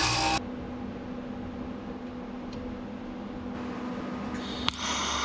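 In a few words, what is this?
chop saw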